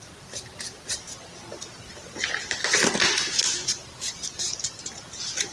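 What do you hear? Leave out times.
Sheet of paper being handled, folded and creased by hand into a paper airplane.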